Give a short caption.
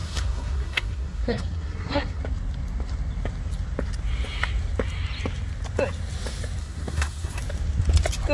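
Footsteps of a person and a small dog walking on an asphalt road: light, irregular clicks and scuffs over a steady low rumble.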